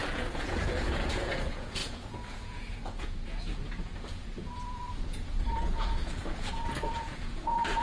Binaural recording of a tram ride towards Nieuw Sloten.
Recorded with Soundman OKM on Sony PCM D100
Noord-Holland, Nederland, 14 September 2017, ~18:00